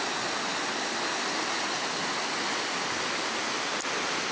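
Shallow rainforest creek rushing over rocks, a steady hiss of flowing water.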